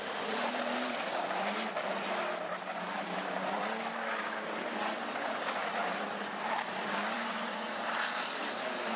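Several street stock sedans racing on a dirt oval, their engines revving up and easing off in overlapping, rising and falling pitches.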